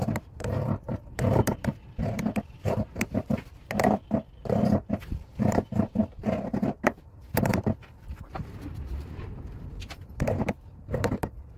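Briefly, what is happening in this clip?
Hand carving gouge cutting and scraping into a turned wooden sphere in a quick run of short, irregular strokes.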